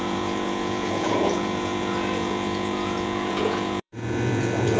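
Steady electric hum of an aquarium water pump with a faint wash of water. The sound cuts out for an instant about four seconds in, then the hum comes back.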